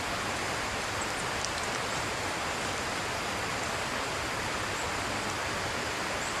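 Rain falling steadily, an even hiss, with one faint tick about one and a half seconds in.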